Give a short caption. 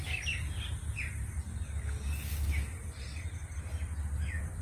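Several small birds chirping, many short high calls overlapping through the whole stretch, over a low steady rumble.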